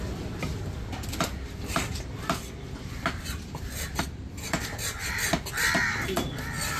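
Large fish-cutting knife chopping fish flesh into cubes on a wooden log block: sharp knocks about two a second. Crows cawing several times from about five seconds in.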